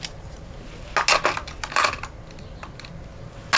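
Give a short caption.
Small die-cast toy cars clattering and rolling down a plastic race track in separate runs.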